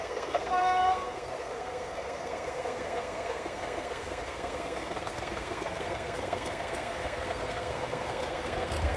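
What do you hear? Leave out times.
Sound-fitted model diesel locomotive running, its speaker playing a steady diesel engine hum.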